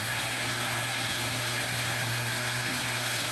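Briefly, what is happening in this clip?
Electric drill boring into square steel tubing clamped in a vise.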